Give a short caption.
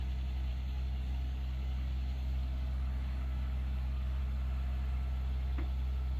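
Rollback tow truck's engine idling steadily, a constant low hum.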